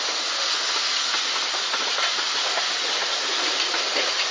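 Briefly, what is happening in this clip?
Steam-hauled train in motion heard from an open carriage window: a steady rushing hiss of running noise and steam, with many small clicks and knocks from the wheels and carriages.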